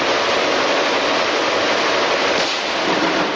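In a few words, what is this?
gunfire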